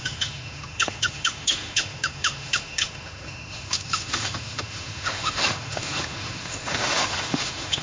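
Outdoor ambience: a quick run of about a dozen sharp chirps, roughly three a second, then scattered fainter ones, over a steady high insect drone. A brief rustle near the end.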